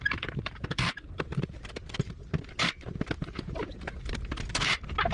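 Light metallic clicking and clinking of wheel nuts being handled and threaded by hand onto the studs of a tractor's front wheel hub, with two sharper metal knocks, about a second in and about four and a half seconds in.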